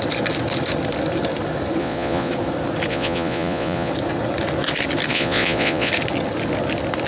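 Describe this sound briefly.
Small plastic food packet crinkling as it is handled, in a few short bouts.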